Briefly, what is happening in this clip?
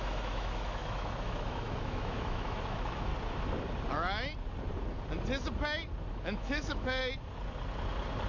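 Freightliner Cascadia semi tractor's diesel engine running at low revs, a steady rumble, as the truck slowly reverses a trailer.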